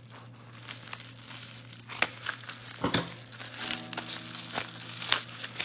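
Plastic bubble wrap crinkling and crackling as hands unwrap a small padlock, with irregular crackles and a few sharper snaps.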